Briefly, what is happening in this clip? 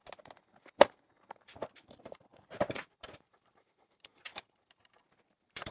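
Scattered light clicks and knocks of a hex key and screwdriver working screws out of a portable bandsaw's plastic handle housing, with parts being handled.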